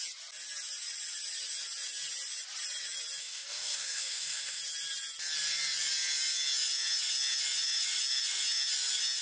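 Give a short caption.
Electric angle grinder running with a steady whine, its disc grinding the steel of a leaf-spring knife blade, in several short takes.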